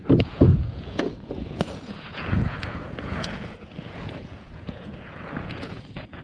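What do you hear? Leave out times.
Kayak paddle dipping and splashing in the water in uneven strokes.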